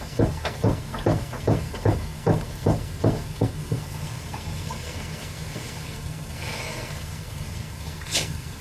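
Rapid, even knocking at about two and a half knocks a second, stopping about three and a half seconds in, over a steady low hum. Near the end come two short, sharp sounds.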